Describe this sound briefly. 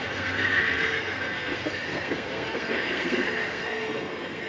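Amtrak GE P42DC diesel locomotive and its passenger cars passing: engine hum and wheel-on-rail noise swell as the locomotive goes by.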